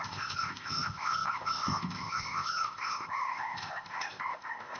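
Litter of young puppies whining and yelping, many short high-pitched cries overlapping one another without a break.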